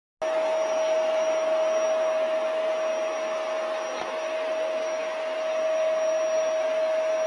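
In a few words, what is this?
appliance motor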